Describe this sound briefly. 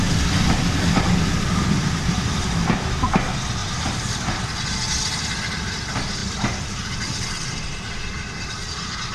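A steam-hauled train running past on the heritage line: a heavy rumble of wheels on rails with repeated clicks over the rail joints.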